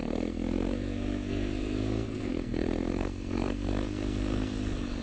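Honda CRF250 supermoto's single-cylinder engine running hard through a Yoshimura exhaust, its pitch dipping and climbing several times as the throttle and gears change. The bike is down on power, which the rider believes is a fuel-system fault.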